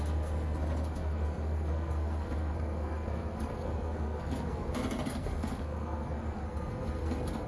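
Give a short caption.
Scania N270UD double-decker bus's nine-litre five-cylinder diesel engine and driveline, heard from inside on the upper deck. It drones low and steady while the bus runs at speed.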